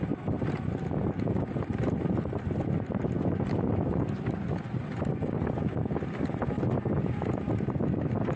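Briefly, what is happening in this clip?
Wind buffeting the microphone of a phone filming from a moving cycle rickshaw: a steady, rough rumble.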